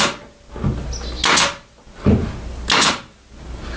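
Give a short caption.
Pneumatic nail gun firing nails into a pine birdhouse to fix its bottom in place.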